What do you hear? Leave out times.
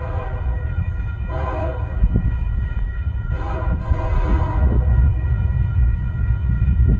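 Approaching diesel freight locomotives, a Union Pacific SD70M and a CSX C40-8W, blowing a multi-tone air horn for a grade crossing over a steady low engine rumble.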